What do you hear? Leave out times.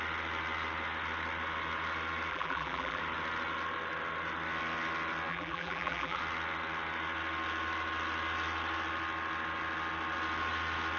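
Paramotor engine and propeller running steadily in flight.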